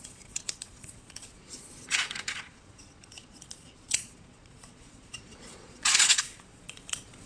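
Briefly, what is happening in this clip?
Small plastic Lego-compatible building bricks being handled and pressed together: irregular light clicks and snaps, with a few short scraping rattles.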